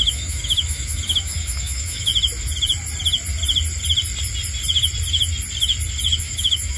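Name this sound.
cricket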